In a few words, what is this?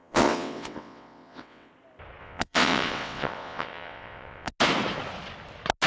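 rifle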